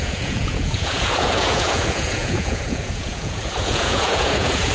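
Small waves breaking and washing up the shore, surging twice, about a second in and again near the end. Wind buffets the microphone throughout with a low rumble.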